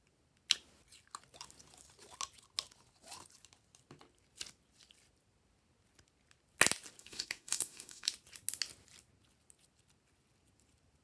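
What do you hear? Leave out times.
Clear blue slime squeezed from a squishy container, stretched and pressed by hand.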